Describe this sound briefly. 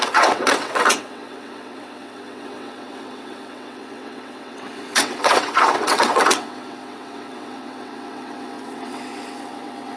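Slide projector changing slides automatically on a microcontroller's trigger.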